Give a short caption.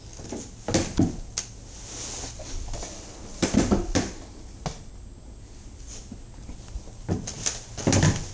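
Footsteps and knocks on bare wooden floorboards and stair treads.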